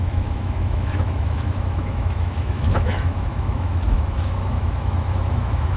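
Diesel engine and drivetrain of a Mercedes-Benz Travego coach heard from inside the cabin, a steady low rumble as the coach rolls slowly through a turn. A few light clicks come through, the clearest about three seconds in.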